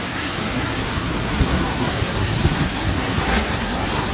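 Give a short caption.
Ocean surf washing steadily over a rocky shore, with wind buffeting the microphone.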